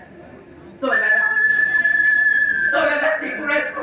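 Microphone feedback from a stage PA: a loud, perfectly steady high whistle that starts abruptly about a second in and holds for about two seconds.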